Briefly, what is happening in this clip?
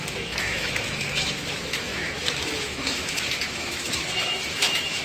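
Footsteps and shuffling of a large group walking together along a street, an even patter of many small scuffs and clicks.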